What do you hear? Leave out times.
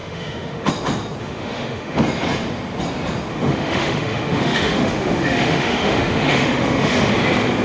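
Moscow Metro train pulling into an open-air station, growing steadily louder as it nears, with a few sharp clacks of the wheels over rail joints early on. As it runs alongside the platform, a high-pitched whine sits over the rumble of the wheels.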